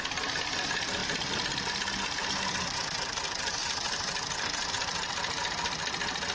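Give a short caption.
Tractor diesel engine running on an 80% jatropha biodiesel and 20% fossil diesel blend. It runs steadily with a fast, even knock.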